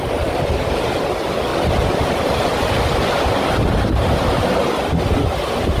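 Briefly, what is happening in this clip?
Rough sea rushing and breaking along the hull of a sailing catamaran under way in strong wind, a steady rush of water and wind. A few low gusts buffet the microphone.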